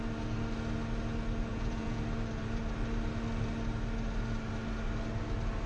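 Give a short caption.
Old John Deere tractor's engine running under way, heard from inside its cab.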